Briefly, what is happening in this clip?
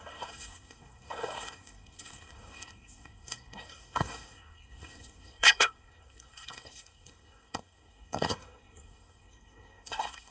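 Hands rubbing and sloshing a raw pig's leg in a plastic basin of water, with splashing and trickling.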